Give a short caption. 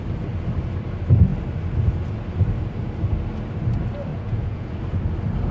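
Steady low rumble of road and engine noise inside a moving car's cabin.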